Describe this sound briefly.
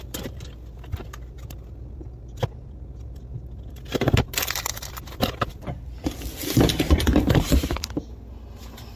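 Clear plastic storage bins being handled while mesh screens are fitted over their vent holes: scattered sharp knocks and taps of the plastic.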